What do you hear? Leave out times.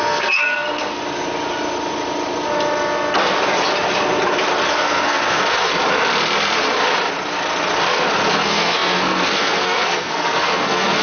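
Concrete block making machine running through a moulding cycle.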